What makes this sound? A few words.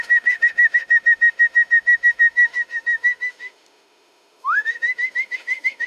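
whistling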